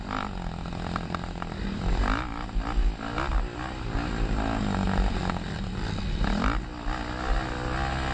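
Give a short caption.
Honda TRX300EX quad's single-cylinder four-stroke engine heard close up on board, its pitch rising and falling over and over as the throttle is worked, along with wind noise and frequent knocks and rattles from the rough trail.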